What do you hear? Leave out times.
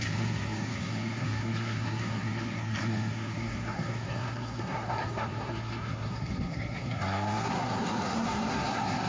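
John Deere 8300 tractor's six-cylinder diesel running steadily under load while pulling a tandem disc harrow, a constant drone with a faint high whine.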